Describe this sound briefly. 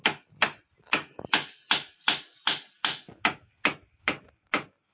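Hammering.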